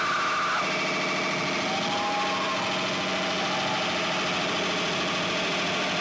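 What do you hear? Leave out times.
Live rock band's amplified instruments holding a loud, steady drone without drums, with a voice wailing in a few short up-and-down glides over it.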